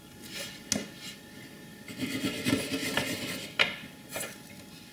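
Small hand-work noises of a circuit card and soldering tool on a desk: a sharp click about a second in, a stretch of scraping and rubbing, then a louder click and a short scrape near the end.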